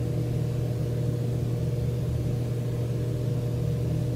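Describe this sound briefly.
A steady low machine hum, with a few faint steady higher tones above it.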